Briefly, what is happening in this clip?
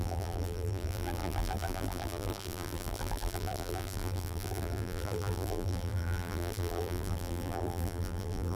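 A flock of Teddy high flyer pigeons cooing together continuously, over a steady low hum.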